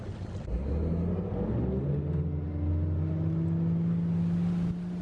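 Yamaha 250 V6 outboard motor on a bass boat throttling up from a standstill, its pitch climbing steadily for a few seconds as the boat gets under way. Near the end it eases back a little.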